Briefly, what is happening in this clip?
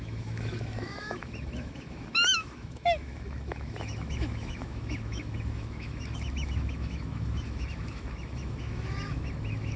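Mixed waterfowl calling close by: black swans, Eurasian coots and ducks.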